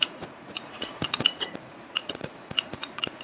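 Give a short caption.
A metal spoon tapping and scraping against a small ceramic bowl to knock instant coffee into a glass mixing bowl: a run of light clinks and clicks.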